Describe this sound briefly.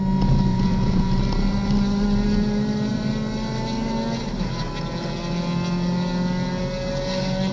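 Four-cylinder engine of a Skip Barber Mazda MX-5 race car, heard inside the cabin, pulling hard under acceleration.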